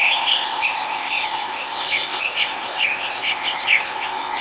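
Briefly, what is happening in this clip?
Wetland ambience: a steady distant chorus with many short chirping calls throughout.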